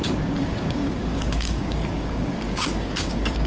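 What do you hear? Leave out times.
Eating boiled crab by hand: irregular sharp clicks and cracks of crab shell being broken and picked apart, with chewing at the mouth, over a low steady hum.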